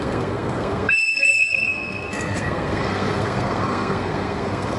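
An ED75 electric locomotive's whistle gives one sharp, high-pitched warning blast of about a second, starting about a second in, over steady background noise.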